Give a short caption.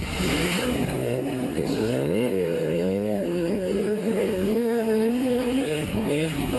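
Enduro dirt bike's single-cylinder engine, heard close up from the rider's helmet, revving up and down as the throttle is worked over a rocky track.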